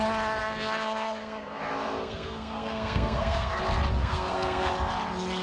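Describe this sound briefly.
Vintage racing sedans at speed on a road course, their engines running hard with small rises and falls in pitch as they shift and pass.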